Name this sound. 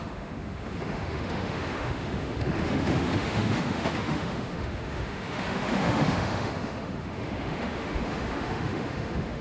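ocean waves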